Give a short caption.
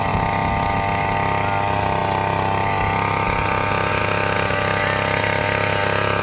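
Brush-cutter engine running fast and steady, driving a rotary tiller attachment through dry soil; its pitch sags briefly a few times as the tines bite in.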